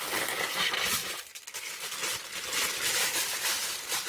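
Packaging being handled and pulled away from two small cauldron ornaments as they are unboxed: a dense run of rustling with many small crackles and clicks, easing briefly about one and a half seconds in.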